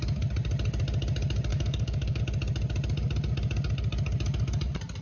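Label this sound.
motorcycle engine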